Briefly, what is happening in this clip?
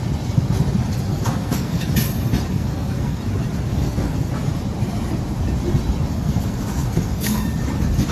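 Freight cars of a manifest freight train rolling past.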